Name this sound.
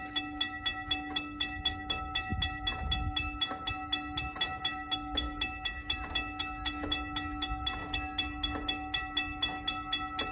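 crossing bell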